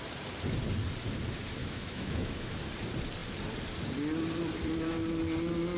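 Steady heavy rain with rolling thunder; a deep rumble comes in about half a second in. About three and a half seconds in, a man's chanting voice starts Quran recitation on a long held note over the storm.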